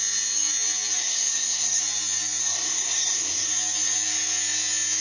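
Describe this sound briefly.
A Milwaukee M18 FUEL 9-inch brushless cordless cut-off saw spins up with a rising whine.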